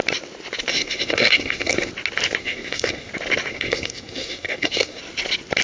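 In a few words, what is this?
footsteps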